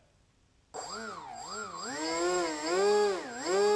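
Small brushless outrunner electric motor spinning a pusher propeller on a bench test, starting about a second in and revved up and down several times, its whine rising and falling in pitch with a steady high whine over it. It is turning the correct direction, with nothing catching.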